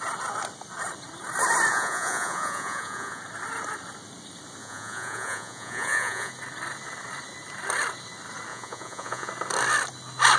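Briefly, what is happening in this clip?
Axial SCX10 scale RC crawler driving through wet sand and mud: a low steady hum from its electric motor and gears.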